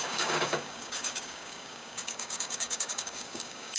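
Felt-tip sign pen colouring on drawing paper: soft scratchy strokes, then a quick run of short back-and-forth strokes at about ten a second. A single sharp click near the end.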